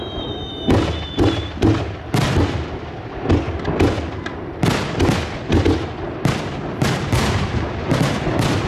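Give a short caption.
Aerial fireworks shells bursting in rapid succession, a quick series of sharp booms.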